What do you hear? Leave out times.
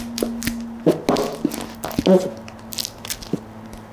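Stiletto heels crushing and grinding a mashed banana on a hard floor.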